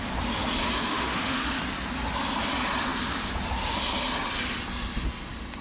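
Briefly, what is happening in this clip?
Car on the road heard from inside the cabin: a steady low rumble of road and engine noise.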